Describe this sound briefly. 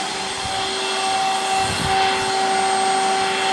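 Shop vacuum or dust extractor running with a steady hum.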